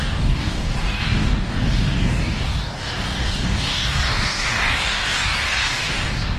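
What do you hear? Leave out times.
Narrow-gauge K-36 2-8-2 steam locomotive working a train.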